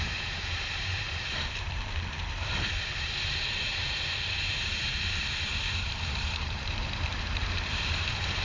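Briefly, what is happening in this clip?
Steady, loud wind noise buffeting a helmet-mounted camera's microphone as a skydiver descends under an open parachute canopy.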